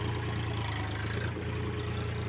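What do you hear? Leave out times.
Massey Ferguson 7250's three-cylinder 2700 cc diesel engine running at steady revs under load while pulling a cultivator, heard from the driver's seat.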